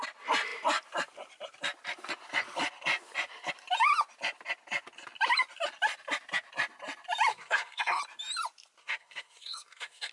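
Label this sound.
dog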